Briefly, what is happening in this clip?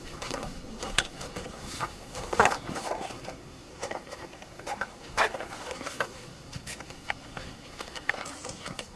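Hands refitting the fuel-gauge sender and float parts into a jet ski's fuel tank: irregular clicks, light knocks and short scrapes of plastic and metal parts being handled.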